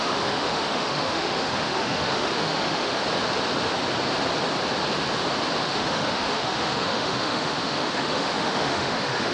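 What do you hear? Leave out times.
Waterfall and fast-flowing stream.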